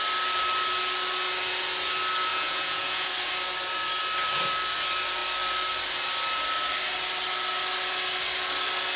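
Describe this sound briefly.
iRobot Roomba robot vacuum running on hard tile: a steady whine with a high hum over the hiss of its suction and brushes, with a few faint ticks.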